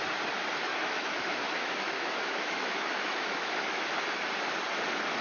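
Small waterfall pouring between boulders into a pool: a steady, even rush of falling water.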